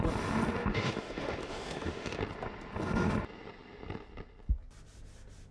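Vintage tabletop radio being tuned across the dial: crackling static with sharp clicks and broken snatches of voices between stations, breaking off about three seconds in and leaving a quieter hiss.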